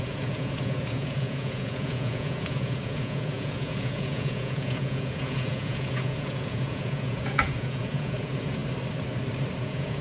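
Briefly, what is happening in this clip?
Zucchini pancakes sizzling steadily in shallow oil in a nonstick pan, over a low steady hum. A few sharp clicks of a utensil come through.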